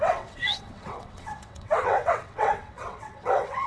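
Dog barking and yipping several times in short bursts, one of them sliding sharply up in pitch.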